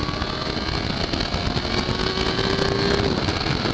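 Yamaha YZF-R3's 321 cc parallel-twin engine running as the motorcycle rides along, under a dense rush of wind and road noise on the helmet microphone. A steady engine tone holds and then drops away a little past three seconds in, while the overall noise builds.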